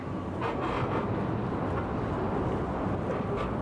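Steady low outdoor rumble that grows louder in the first second, with faint voices of people nearby.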